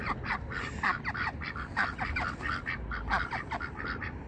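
A small flock of white domestic ducks quacking, many short calls a second, overlapping and coming without a break.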